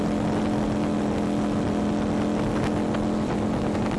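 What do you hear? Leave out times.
Motorcycle engine running steadily at cruising speed with wind rushing over the bike.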